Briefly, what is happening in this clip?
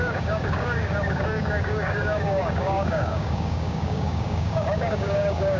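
Republic Seabee amphibians taxiing on the water, their pusher-propeller piston engines making a steady low drone, with people's voices talking over it.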